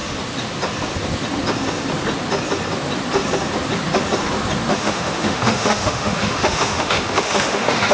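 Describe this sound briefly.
Baguley 0-4-0T narrow-gauge steam tank locomotive approaching and running past with its wagons, growing steadily louder.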